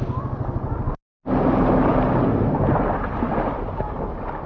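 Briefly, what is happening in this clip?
Wind rumbling on an action camera's microphone over small waves lapping at a sandy shore.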